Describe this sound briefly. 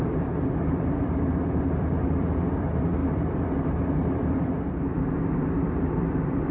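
Steady airliner cabin noise in cruise inside an Airbus A321.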